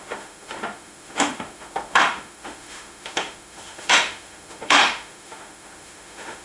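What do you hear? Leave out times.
Plastic tank cover panel of a BMW R1200RT being handled and pressed back into place: a run of knocks and clicks.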